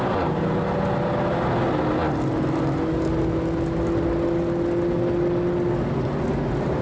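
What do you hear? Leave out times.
Seat Leon Cupra's engine heard from inside the cabin under hard driving on track, its pitch climbing again and again as it pulls through the gears, over a steady rumble of tyre and road noise.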